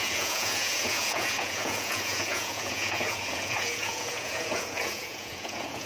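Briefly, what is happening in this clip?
Wooden spatula stirring a thick vegetable and yoghurt mixture in an aluminium pot.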